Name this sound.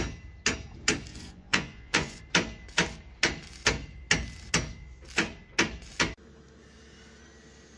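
hammer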